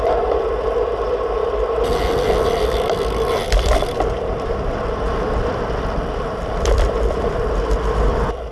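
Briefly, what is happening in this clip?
Road bike riding at speed on asphalt: steady tyre and wind noise with a low rumble and a humming tone, broken by a few sharp knocks.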